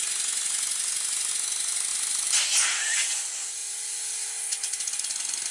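Stuart Score model steam engine running on compressed air, a steady fast mechanical clatter. About two seconds in comes a brief, louder hiss of escaping air as the air supply is switched to the other cylinder.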